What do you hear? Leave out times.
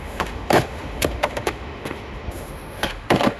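Wooden skateboard deck of an old-school Dominion board clacking and slapping on concrete during flatground flip tricks.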